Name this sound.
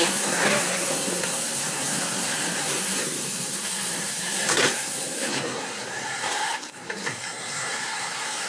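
model loader motor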